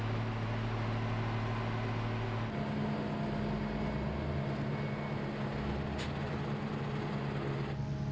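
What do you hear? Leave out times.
Diesel engines of a New Holland FR 8900 self-propelled forage harvester and an MB-trac tractor running steadily under load while chopping maize. The engine note jumps to a different steady pitch several times.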